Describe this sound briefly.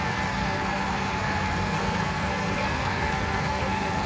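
Freightliner 114SD Vactor Guzzler vacuum truck running in place.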